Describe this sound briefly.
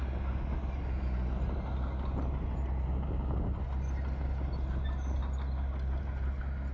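Bulldozer's diesel engine running steadily with a deep drone.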